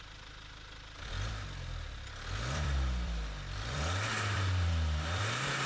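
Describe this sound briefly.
A 2020 Kia Sorento's 2.2-litre turbo-diesel four-cylinder idles just after starting.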